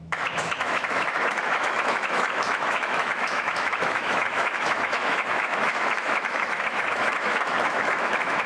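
Audience applause breaking out suddenly under half a second in and continuing, dense and steady, as the last of the orchestra's final low chord dies away.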